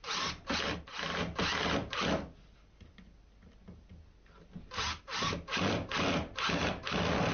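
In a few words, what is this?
cordless drill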